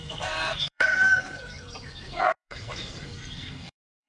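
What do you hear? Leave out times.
Chickens clucking and calling in a string of short clips, each cut off abruptly by a brief silence.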